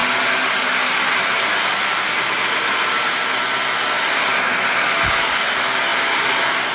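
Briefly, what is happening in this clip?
Upright vacuum cleaner running steadily on carpet.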